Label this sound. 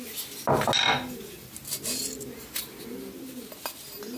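hand plane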